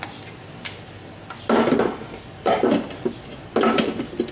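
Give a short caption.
Sharp plastic-on-metal clatters and knocks, about eight of them, as a Thermomix's lid is set on its stainless-steel mixing bowl and worked into place.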